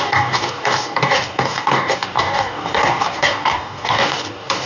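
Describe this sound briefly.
A spoon stirring thin raw-mango pulp and water in a stainless-steel mixer jar, clinking against the metal sides again and again in a quick, uneven rhythm.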